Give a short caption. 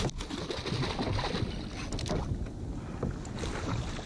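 Wind rumbling on the microphone of a fishing kayak at sea, over water noise.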